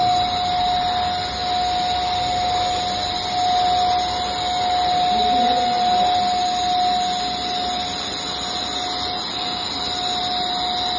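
Stainless-steel canister wet/dry vacuum cleaner running steadily: a constant whine over a rush of air.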